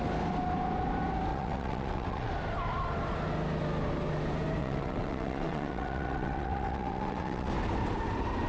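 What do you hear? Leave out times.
Go-kart engine at racing speed, heard onboard. Its pitch climbs slowly and drops again several times as the kart accelerates down straights and slows for corners, over a steady low rumble.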